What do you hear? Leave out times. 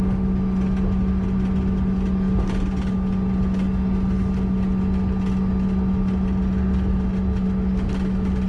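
Cabin noise of a CRJ-200 regional jet taxiing with its rear-mounted turbofans at idle: a steady drone with a low hum held at one pitch and a rumble underneath.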